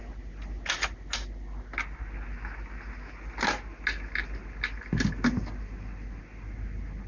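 Sharp mechanical clicks and clunks of the record player's automatic tonearm mechanism as the arm lifts off its rest and swings over onto a 78 rpm record, about nine clicks between a half and five and a half seconds in, over a steady low hum.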